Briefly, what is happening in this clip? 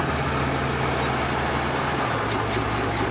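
Heavy diesel engine of earth-moving machinery running steadily under work, its engine note shifting a few times, with occasional metallic knocks.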